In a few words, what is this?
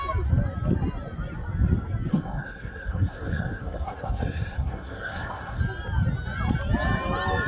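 crowd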